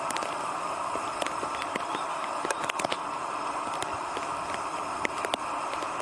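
GWR 6400 class pannier tank locomotive standing in steam, with a steady hiss of escaping steam and scattered sharp crackling clicks.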